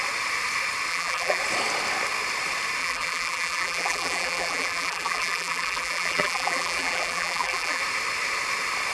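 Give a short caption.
Underwater sound picked up by a camera filming below the surface.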